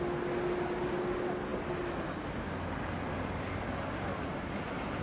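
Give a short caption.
Busy city street sound.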